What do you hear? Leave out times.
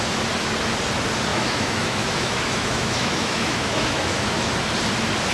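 A steady, even rushing hiss with no distinct events in it.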